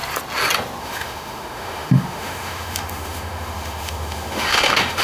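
Gloved finger working grease into a snowmobile idler wheel's sealed bearing and turning it: soft squishing and rubbing, twice, with a dull thump about two seconds in.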